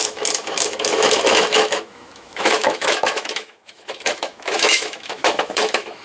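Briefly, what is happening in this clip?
Screwdriver working screws and a small motor being pulled out of a plastic printer chassis.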